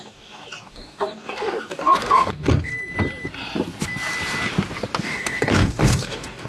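Someone getting into a Toyota pickup's cab: rustling and knocks, the truck's warning chime sounding three times, then the driver's door shutting with a thud about six seconds in, after which the chime stops.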